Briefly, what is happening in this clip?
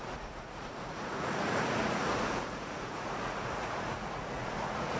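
Ocean surf breaking and washing up a sand beach, swelling and ebbing with each wave.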